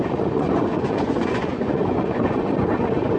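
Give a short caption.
Passenger trains running at speed on parallel tracks, heard from the open door of a moving coach.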